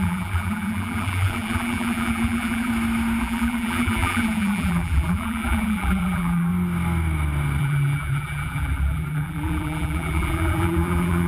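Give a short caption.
Legend car's Yamaha four-cylinder motorcycle engine heard onboard at racing speed. Its pitch climbs under acceleration and drops back when the throttle comes off for corners, several times over.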